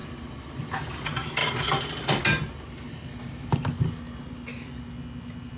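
Metal utensil clinking and scraping against a cooking pot in a few separate clatters, the loudest cluster about two seconds in and another about four seconds in, over a steady low hum.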